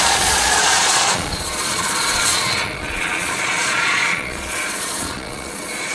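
Noise-based score for a modern-dance piece: a dense wash of noise spread from low to high pitches. It drops in level about a second in, after which a thin high tone comes and goes over the quieter texture.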